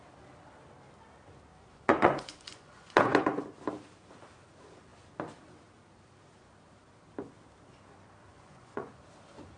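A metal baking tray being set down on a wooden table: two loud knocks about one and a half seconds in, then three lighter knocks a couple of seconds apart.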